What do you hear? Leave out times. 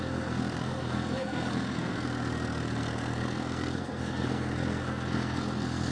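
Massey Ferguson 241 tractor's three-cylinder diesel engine running steadily under load while pulling a mouldboard plough.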